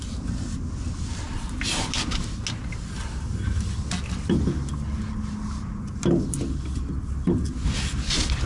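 Spin-on oil filter being turned by hand onto its mount on a Cummins ISX15 engine: rubbing and scraping of the canister with several sharp knocks, over a low steady rumble.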